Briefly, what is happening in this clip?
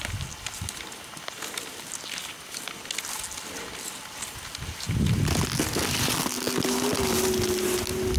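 Mostly quiet outdoor sound with faint, distant voices and small scattered crunches and clicks, like snowshoes treading on snow.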